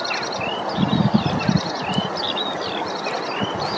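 Several small birds singing and chirping: short rising and falling whistled calls mixed with quick repeated trills. A few low bumps come about a second in.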